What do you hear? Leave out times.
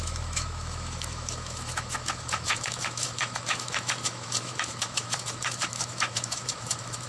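Kitchen knife chopping lettuce on a wooden cutting board.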